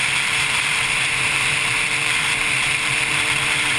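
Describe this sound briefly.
Porsche 911 Carrera S flat-six at speed, heard from a camera on the car's front lid over a steady rush of wind and road noise.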